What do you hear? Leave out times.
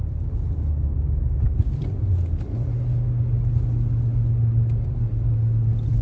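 Suzuki Swift Sport ZC33S's 1.4-litre K14C turbocharged four-cylinder, with a high-flow turbo and HKS Hi-Power Spec L exhaust, heard from inside the cabin.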